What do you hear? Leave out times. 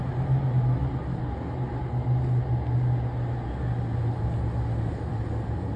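Running noise of a Chuo Line commuter train heard from inside the car as it creeps slowly forward after an emergency stop.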